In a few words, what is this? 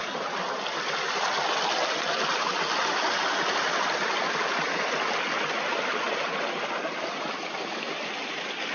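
stream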